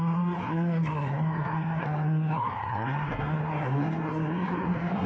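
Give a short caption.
Autoslalom cars running hard through a cone course.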